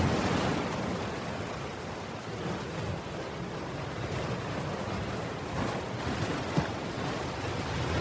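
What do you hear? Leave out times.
Ocean surf.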